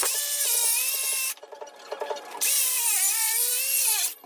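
Cordless DeWalt circular saw cutting into a thick hardwood slab in two runs of about a second and a half each, with a short pause between them. Its whine dips in pitch as the blade bites and then recovers.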